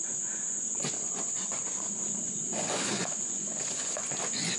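Steady high-pitched chirring of night insects, with a few faint rustles and a soft knock.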